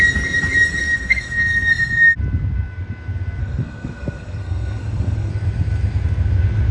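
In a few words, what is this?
passenger train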